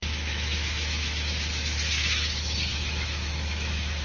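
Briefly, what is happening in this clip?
Woodworking machinery running in a lathe shop: a steady low motor hum under loud hiss.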